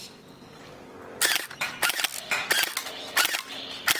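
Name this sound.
gel blaster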